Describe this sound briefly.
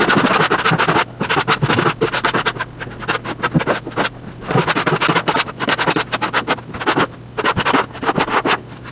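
Drywall wall being hand-sanded or scraped, quick back-and-forth scratchy strokes over the joint compound, with a faint steady hum underneath.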